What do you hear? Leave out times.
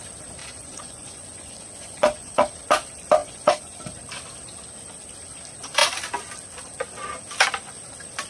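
A machete blade striking bamboo in short runs of quick chops, three to six sharp knocks at a time, each with a brief ring, with pauses between the runs.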